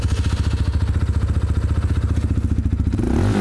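Falcon Speedfire 250's 250 cc single-cylinder engine starting, catching almost at once and idling evenly, then revved up and down a few times near the end. It runs cleanly, without any odd noises.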